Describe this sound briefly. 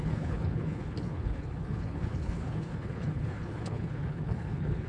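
Steady in-cabin road and engine rumble of a car cruising on a dual carriageway.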